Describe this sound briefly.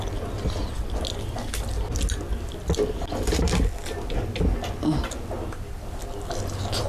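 Close-up chewing and biting into crispy lechon kawali (deep-fried pork belly).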